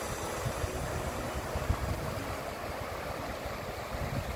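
Wind buffeting the camera microphone: an irregular low rumble under a steady rushing hiss.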